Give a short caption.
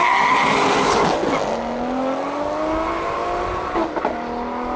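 Cars launching hard in a drag race: a Nissan 200SX with a swapped, big-single-turbo RB25DET straight-six, and a Mercedes C63 AMG estate, accelerate flat out, rising in pitch through several upshifts before fading away down the strip.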